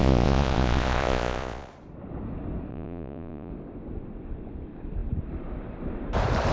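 Surf washing on a beach with wind buffeting the microphone, a steady rushing noise that turns muffled and a little quieter for a few seconds in the middle.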